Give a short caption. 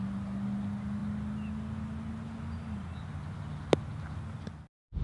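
Sharp smacks of a baseball into a leather glove.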